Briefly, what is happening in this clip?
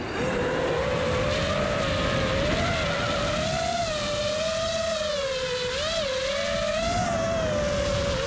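Armattan Badger FPV quadcopter's brushless motors and propellers whining from its onboard camera, the pitch rising and falling constantly with throttle, over a rush of wind and prop wash.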